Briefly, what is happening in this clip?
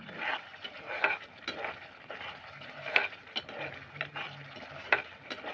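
A perforated metal skimmer stirring thick, bubbling rajma gravy in a metal pot, clinking and scraping against the pot in a quick run of knocks.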